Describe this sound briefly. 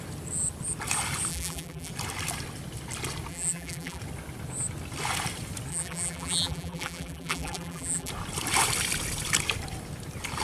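Shallow water splashing and sloshing in irregular bursts as hands and legs move through a flooded rice paddy.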